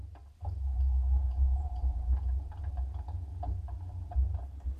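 Hands working the carriage handwheel of a Precision Matthews PM1236T lathe: a low rumble with scattered light clicks. The rumble swells about half a second in and cuts off suddenly at the end.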